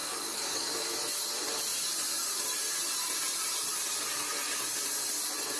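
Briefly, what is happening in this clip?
Large vertical band saw running and cutting through a log, a steady whine with a hiss of sawing. The sound of the cut changes several times as the log is pushed through and drawn back.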